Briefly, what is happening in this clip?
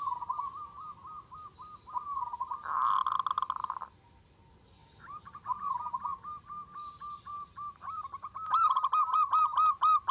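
Male zebra dove (perkutut) giving its 'kerot' call, the rolling coo of a bird in breeding condition: phrase after phrase of rapid staccato notes with short gaps between, some phrases much louder than others.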